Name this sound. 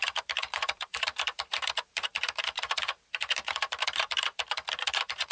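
keyboard typing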